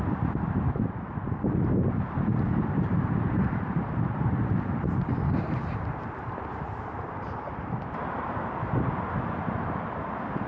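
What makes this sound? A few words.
wind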